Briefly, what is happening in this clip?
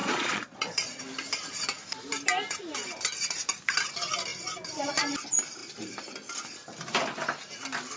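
A metal spoon beats and stirs raw eggs in a steel tiffin box, with quick clinks and scrapes against the steel.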